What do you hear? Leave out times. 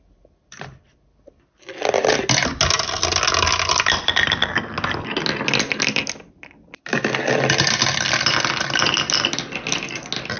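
Glass marbles rolling and rattling down a white plastic multi-lane channel track and spinning around an orange plastic spiral funnel, a dense run of clicks against the plastic.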